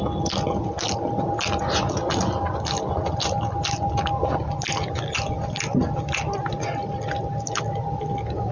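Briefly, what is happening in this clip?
Close-miked chewing of hand-eaten rice and mashed potato, with frequent irregular sharp wet mouth clicks and smacks. A steady hum runs underneath throughout.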